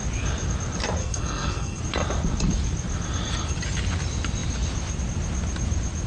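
A few short, light clicks and knocks of hand tools and small metal parts being handled, over a steady low hum and a faint high steady trill.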